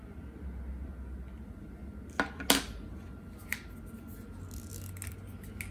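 Posca paint markers being handled on a wooden table: a few short, sharp clicks and taps, the loudest a little under three seconds in.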